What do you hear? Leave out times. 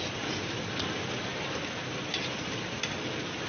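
Street food stall sounds.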